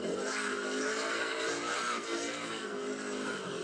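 Small Honda petrol engine of a portable 12-volt alternator generator running. Its note dips at first, climbs over about two seconds and eases back down as it is revved to excite the alternator's field and take up a charging load of about 10 amps.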